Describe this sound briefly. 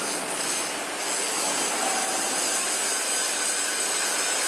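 Metalworking noise.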